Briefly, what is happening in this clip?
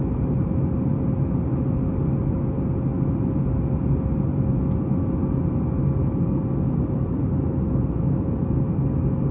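Boeing 737-9 MAX's CFM LEAP-1B turbofan engines and airflow heard from inside the passenger cabin: a steady, loud drone with a constant hum tone.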